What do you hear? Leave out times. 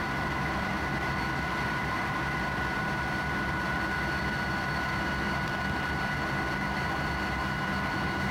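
Diesel trains running with their horns sounding.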